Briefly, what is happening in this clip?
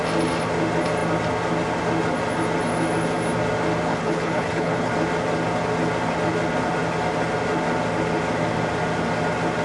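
Instron universal testing machine's crosshead drive running steadily as it pulls a yarn specimen in tension, a steady mechanical hum made of several fixed tones.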